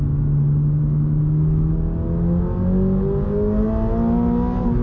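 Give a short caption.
Toyota GR86's 2.4-litre flat-four through a Borla S-Type exhaust, heard from inside the cabin while driving.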